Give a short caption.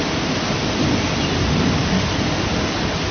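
Steady rain falling on a lawn and road in a thunderstorm, with low rumbles of thunder.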